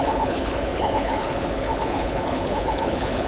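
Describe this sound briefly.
Forest ambience: a steady hiss with birds calling. A short warbling note repeats in runs at one pitch, with thin high chirps above it.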